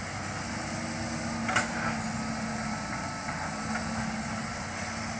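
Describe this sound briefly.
Hitachi hydraulic excavator's diesel engine running steadily under load while clearing, its hum stepping up and down in pitch now and then. A few sharp knocks stand out.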